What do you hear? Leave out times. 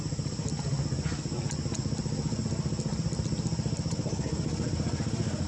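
A steady, high insect drone over a low, fast-pulsing motor rumble.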